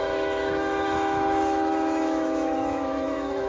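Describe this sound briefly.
CSX freight locomotive's air horn sounding a chord of several tones: one short blast.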